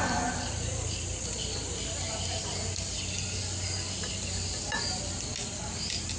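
Steady high insect trilling over a low hum, with a few sharp clicks of metal tongs against the grill grate and the plate as the grilled duck is lifted off the charcoal; the loudest two clicks come about four and a half seconds in, half a second apart.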